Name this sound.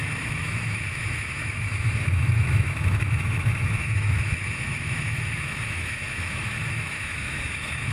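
wind noise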